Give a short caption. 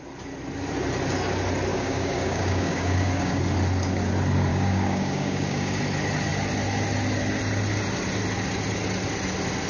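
Diesel engine of an Ikarus 280 articulated bus running at a stop, with air-brake hiss.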